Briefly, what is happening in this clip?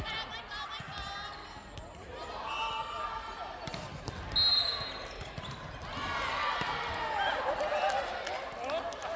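Several people talking and calling out, echoing in a large sports hall, with scattered thuds on the wooden court floor and two brief high squeaks.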